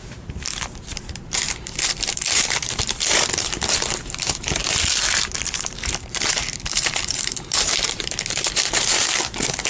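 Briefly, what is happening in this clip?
Foil trading-card pack wrappers crinkling and tearing as the packs are ripped open by hand, in repeated bursts with quieter gaps between them.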